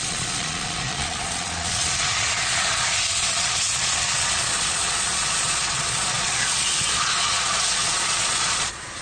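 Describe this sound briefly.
Marinated pork pieces sizzling in hot oil in a nonstick pan.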